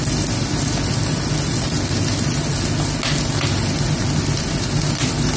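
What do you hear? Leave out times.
Skewered minced camel kebabs sizzling steadily on an electric tabletop grill, with a few sharp clicks.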